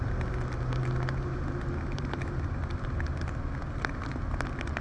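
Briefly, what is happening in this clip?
Steady rain falling.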